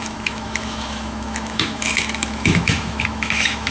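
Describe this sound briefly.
A thin plastic opening pick working round the glued edge of an LG K50 phone screen: scattered sharp clicks and scrapes, in a few quick clusters, as the adhesive gives and the screen is pried off the frame.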